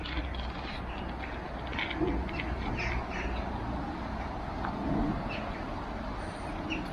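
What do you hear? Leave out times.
Riverside outdoor ambience: a steady rush of flowing water and wind.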